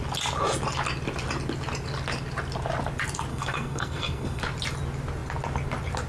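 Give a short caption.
Close-miked eating of steamed dumplings: wet chewing and smacking, with sharp little clicks from wooden chopsticks and a metal spoon.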